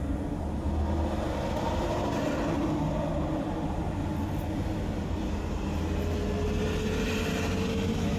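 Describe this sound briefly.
Traffic passing on a city street: vehicles go by one after another over a steady low rumble.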